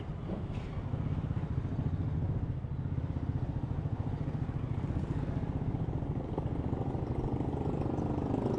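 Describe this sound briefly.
Small motorcycle engine running steadily at low street speed, heard from the rider's seat.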